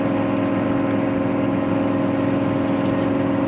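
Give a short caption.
A steady machine hum at one constant pitch, holding an even level without change.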